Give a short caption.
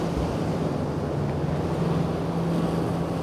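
A Monterey cruiser's engines drone steadily under way through choppy inlet water.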